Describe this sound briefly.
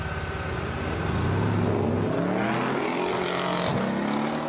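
BMW Alpina B7 Biturbo's twin-turbo V8 and a Mercedes E63 AMG launching together from a standing start.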